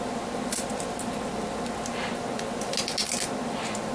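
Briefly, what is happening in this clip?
Boiled shrimp shells cracking and crackling as they are peeled by hand.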